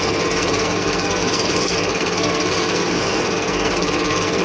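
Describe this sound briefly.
A home-movie film projector running, a steady rapid mechanical clatter with a constant motor hum.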